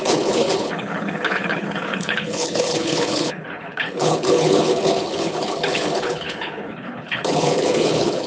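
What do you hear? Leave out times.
Glass marbles in a wooden marble run: a few separate clicks.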